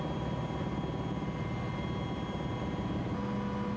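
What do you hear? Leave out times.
Steady drone of an aircraft's engines heard from on board.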